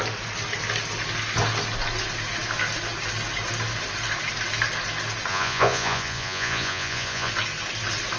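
Chicken pieces sizzling in hot oil in a kadai, a steady hiss, with a spatula knocking against the pan twice as pieces are lifted out.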